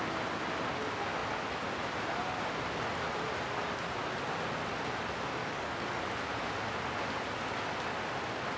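Steady rain falling on the leaves of trees, an even, unbroken hiss.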